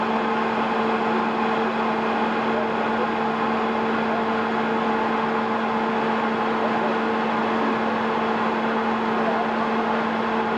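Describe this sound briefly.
Steady hum of two held tones over an even hiss, unchanging in level.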